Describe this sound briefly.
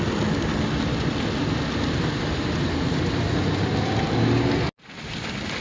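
Heavy rain falling on a moving car, heard from inside the cabin, over the car's engine and road noise.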